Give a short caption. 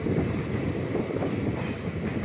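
Passenger train coach running along the track, heard at an open coach window, with its wheels clattering over the rails.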